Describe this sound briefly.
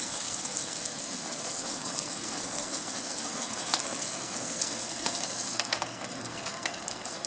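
Garden hose spray nozzle spraying water onto a projection screen.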